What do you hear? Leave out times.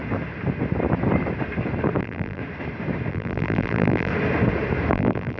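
Passenger train running along the track, heard from an open coach doorway: the wheels clatter over the rail joints under a steady rolling rumble.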